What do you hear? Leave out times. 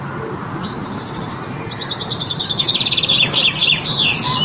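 Songbirds singing around a lake.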